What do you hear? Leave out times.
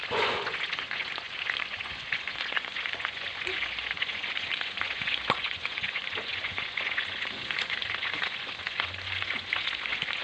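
Chicken pieces shallow-frying in oil in a pan, sizzling steadily with a dense crackle of small pops.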